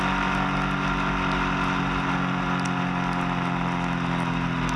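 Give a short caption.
Motorcycle engine running at road speed under a rush of wind noise.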